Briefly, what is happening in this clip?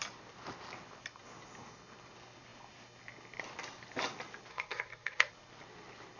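Scattered light clicks and knocks from a compound bow being handled while its draw weight is adjusted.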